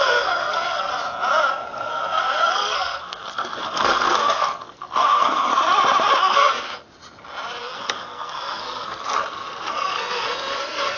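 Electric drivetrain of a Cross RC UC6 6x6 scale truck whining through its gears, rising and falling in pitch as the throttle is worked at crawling speed. It cuts out briefly twice, about four and a half and about seven seconds in.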